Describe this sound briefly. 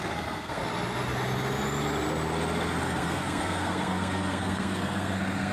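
Semi truck's diesel engine running hard under load while pulling a weight sled, its pitch shifting in steps.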